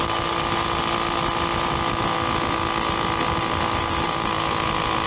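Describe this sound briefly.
Winged champ kart engine running hard and steady, heard onboard at close range, its note holding a nearly constant pitch through the run.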